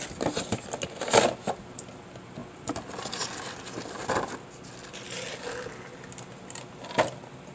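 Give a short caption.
Plastic action-figure boxes and packaging handled on a wooden table: irregular clicks, taps and knocks, some sharp, with stretches of quieter handling between them.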